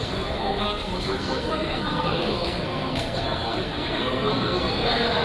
Nangan Airport, Taiwan - Walked into the airport lobby
Walked into the airport lobby
福建省 (Fujian), Mainland - Taiwan Border, 14 October 2014